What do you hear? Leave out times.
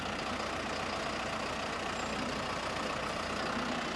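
A John Deere tractor's engine running steadily under load as its front loader and forks push and lift a fallen tree trunk.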